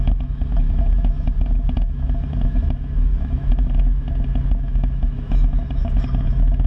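Can-Am Maverick X MR side-by-side's engine running steadily under way. Frequent clattering knocks come through as it rolls over the gravel creek bed.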